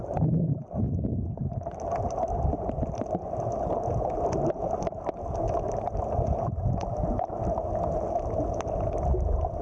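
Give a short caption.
Muffled underwater sound picked up by a camera submerged on a coral reef: a steady rushing hum with frequent faint clicks.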